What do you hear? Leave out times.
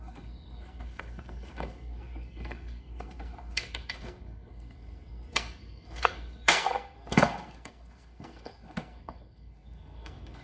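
Socket ratchet clicking in quick runs as the engine-mounting bolts are undone from the underside of a lawn mower deck, with scattered metal clinks and knocks of the tool against the deck.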